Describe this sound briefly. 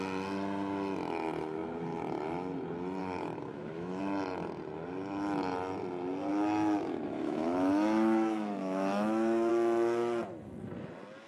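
Single-cylinder two-stroke gas engine (DLE-35RA) and propeller of a 75-inch Extra 330 LT model aerobatic plane flying overhead. Its pitch sweeps up and down again and again with throttle changes and passes.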